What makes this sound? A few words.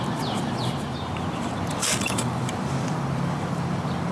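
ferro rod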